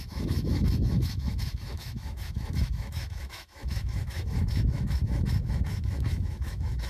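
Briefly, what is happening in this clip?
A saw cutting through firewood in two long spells.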